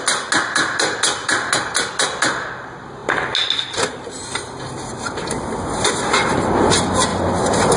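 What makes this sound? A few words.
hammer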